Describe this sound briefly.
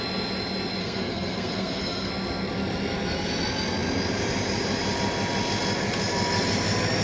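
81 class diesel-electric locomotive 8169.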